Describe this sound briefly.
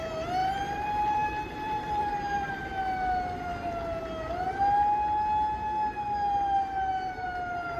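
Emergency vehicle siren wailing.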